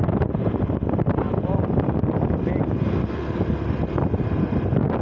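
Wind buffeting the microphone over the steady running noise of a moving vehicle.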